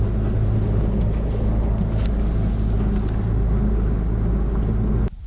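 Bass boat's outboard motor running steadily at speed with the boat under way, a strong low, even drone. It cuts off suddenly near the end.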